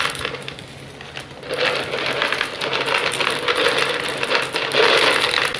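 Dried chickpeas rattling and clicking against each other and the glass baking dish as a hand spreads and levels them. The sound dips for about a second near the start, then runs on as a dense patter of small clicks, over a faint steady hum.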